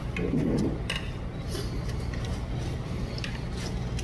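A metal spoon clicking against a bowl a few times, sparse and irregular, while mixed rice is scooped and eaten. A short low sound about half a second in is the loudest moment, over a steady low background hum.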